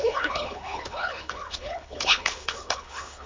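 A crowd of children shouting and calling over one another, many high voices overlapping, with a few sharp clicks among them.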